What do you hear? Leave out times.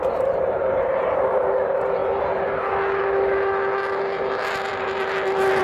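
Avro Vulcan XH558's four Rolls-Royce Olympus jet engines growing louder as the bomber approaches.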